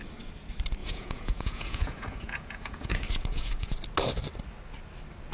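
Hands handling a ceiling fan light kit and its wiring: scattered small clicks, rattles and rustles, with one sharp, loud snap about four seconds in.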